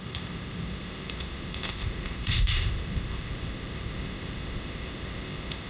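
A few faint clicks of computer keys, with two sharp, louder clicks and a low thump about two seconds in.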